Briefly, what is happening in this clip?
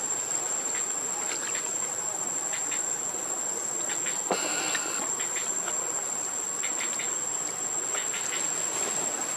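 A single insect droning a steady, unbroken high-pitched tone.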